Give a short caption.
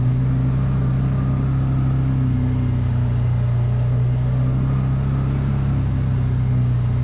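Kawasaki Teryx 4 side-by-side's engine running steadily at low speed, heard from inside the open cab as a constant drone.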